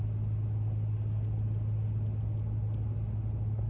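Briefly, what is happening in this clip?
Ram pickup cruising at highway speed, heard from inside the cab: a steady engine and road drone with a strong, even low hum.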